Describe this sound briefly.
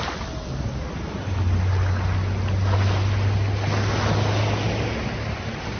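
Small sea waves washing in over a pebble shore.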